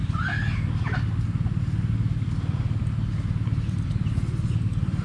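A chicken clucking, with one short rising call about half a second in and a few brief faint calls after it, over a steady low rumble.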